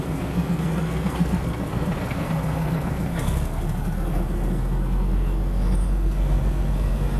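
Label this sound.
diesel train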